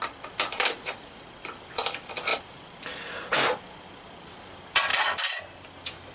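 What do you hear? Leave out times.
Metal hardware clinking and clicking on the terminals of a bank of 6-volt batteries as cables are fastened.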